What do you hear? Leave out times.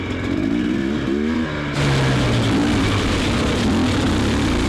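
A motor vehicle's engine revving up and down as it is driven.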